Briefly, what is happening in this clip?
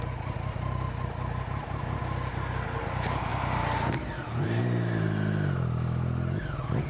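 Motorcycle engine running steadily at low road speed.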